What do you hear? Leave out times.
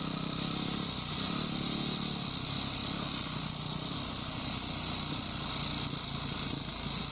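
Honda CRF250X dirt bike's single-cylinder four-stroke engine running under way on a trail, its revs shifting up and down, with other trail bikes riding close ahead.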